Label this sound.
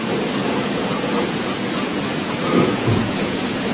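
safety razor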